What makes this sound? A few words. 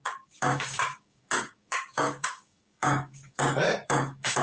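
table tennis ball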